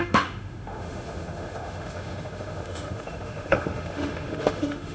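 A steel lid clatters briefly on a clay cooking pot, then watery mutton curry boils steadily in the clay handi, with a few light knocks of a wooden spoon stirring it.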